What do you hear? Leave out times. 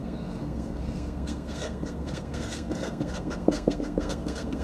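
Felt-tip marker drawing and writing on paper.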